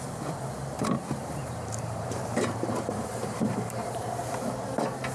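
Honey bees humming steadily around an open top-bar hive, with a few sharp wooden knocks and clicks as bars and boards are handled, the loudest about half a second in.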